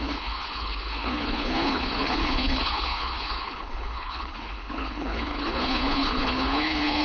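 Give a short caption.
Dirt bike engine revving up and down as it is ridden along a trail, the pitch climbing and dropping again and again, over a steady rush of wind and tyre noise.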